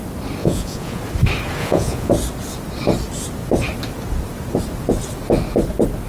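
Dry-erase marker drawing on a whiteboard: a string of short, irregular strokes and taps as lines and a ring are drawn.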